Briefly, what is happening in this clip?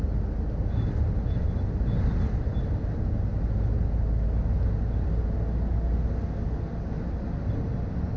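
2013 Scania R440 truck's straight-six diesel engine running under load while hauling a loaded trailer, heard from inside the cab together with road and tyre noise.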